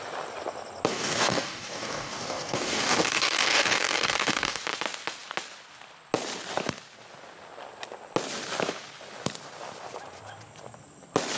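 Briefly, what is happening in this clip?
A 120-shot sky shot firework cake firing shell after shell.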